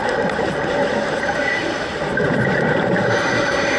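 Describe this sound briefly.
Scuba diver's breathing heard underwater through a camera housing.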